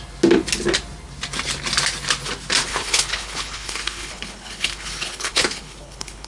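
Irregular light clicks and taps of handling, with a few louder knocks about half a second in.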